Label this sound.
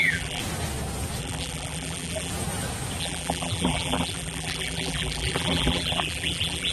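birds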